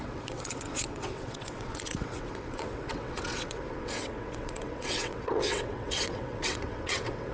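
Ratchet wrench clicking in a run of short strokes as the negative battery terminal clamp is tightened, with one louder metallic clink a little past halfway.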